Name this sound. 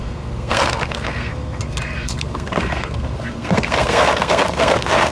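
plastic bag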